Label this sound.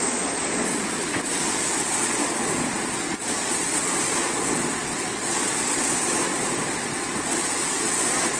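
carpet extractor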